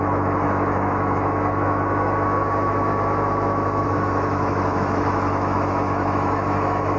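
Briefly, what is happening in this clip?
Tractor-driven wheat thresher running steadily under load: a constant mechanical hum with a high, even whine, with no change in speed.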